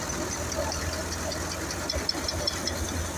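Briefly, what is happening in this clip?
Massey Ferguson 7250 tractor's diesel engine running steadily under load, driving a threshing machine whose drum and fan run continuously as crop bundles are fed in.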